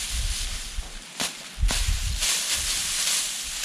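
Dry rice sheaves and straw rustling as they are gathered and lifted by hand, with a few sharp cracks, the loudest near the end.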